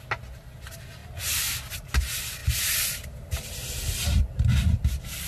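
A sheet of copy paper being folded and creased by hand on a tabletop: the paper slides and rustles in a few short stretches, with a few sharp taps and, near the end, soft thumps as the hands press it flat.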